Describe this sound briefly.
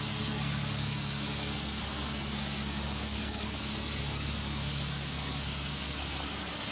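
Steady hiss of many water spray nozzles drenching a bus in a rain-test booth, the water-tightness check on a bus assembly line, over a steady low mechanical hum.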